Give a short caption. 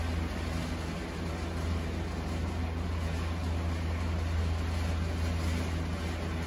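Steady hiss over a low hum as vermicelli and vegetables are stir-fried in a pan on a gas stove.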